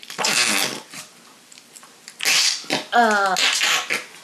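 Store-bought fart putty squeezed in its small plastic tub, pushing air out in several short fart noises, a couple of them with a wavering pitch.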